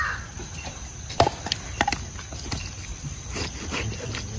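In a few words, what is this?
knife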